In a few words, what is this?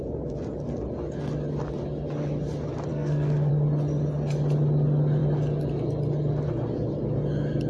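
clothes dryer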